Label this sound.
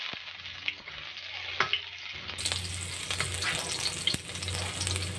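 frying food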